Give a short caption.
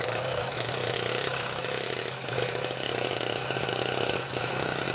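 Scroll saw running steadily with a fresh number 5 blade, cutting a curve through a quarter-inch-thick hardwood bowl ring blank, with a constant motor hum under the cutting noise.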